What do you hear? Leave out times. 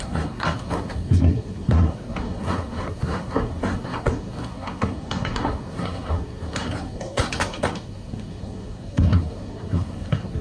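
A block of white cheddar scraped up and down a stainless-steel box grater in quick repeated strokes.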